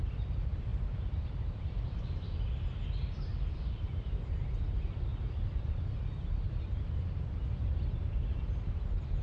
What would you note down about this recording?
im dickicht zwischen gebüschen nahe der anger und bäumen, morgens - kreisender flughimmel - flugachse düsseldorf flughafen, project: :resonanzen - neanderland - soundmap nrw: social ambiences/ listen to the people - in & outdoor nearfield recordings, listen to the people